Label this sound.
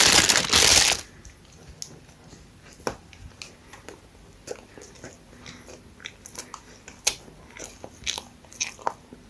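chewing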